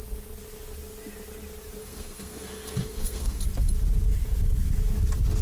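Boat motor running with a steady hum under a low rumble that grows louder about halfway through, with a few light clicks.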